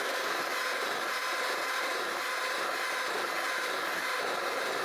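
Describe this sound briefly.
Electric hand mixer running steadily, its beaters whipping instant coffee, sugar and warm water into dalgona foam.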